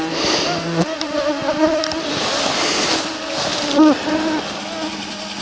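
Flying insects buzzing close to the microphone, several whining pitches at once, with soft rustling now and then. About three and a half seconds in comes one brief, louder pitched call.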